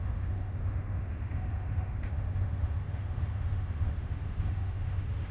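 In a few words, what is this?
freight train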